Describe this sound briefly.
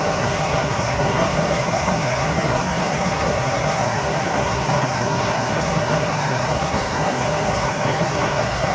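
A steady mechanical hum with an even hiss, unchanging in level and holding a few constant tones.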